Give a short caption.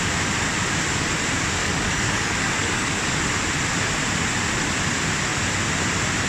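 Mountain stream cascading over mossy boulders in a rush of white water, a steady full rushing sound that doesn't vary.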